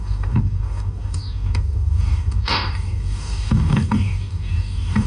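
Squigz silicone suction-cup toy pieces being handled and pressed together: scattered light taps and clicks, the sharpest one a little before halfway, with a few more about two-thirds of the way in.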